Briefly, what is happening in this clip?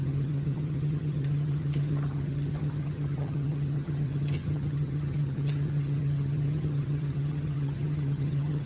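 A steady, unchanging low mechanical hum.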